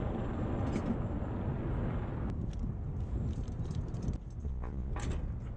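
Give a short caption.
Runs of sharp metallic clicks from hand tools working the steel mounting bracket on a tower.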